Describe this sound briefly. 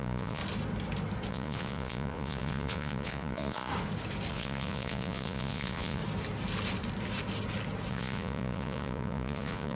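Plastic padded mailer crinkling and rustling as it is handled and opened.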